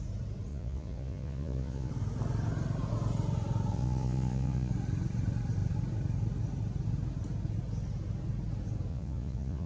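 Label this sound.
vehicle engine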